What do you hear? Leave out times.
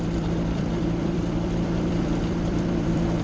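Aerolite 103 ultralight's engine and pusher propeller running at a steady taxi power, an even, unchanging drone.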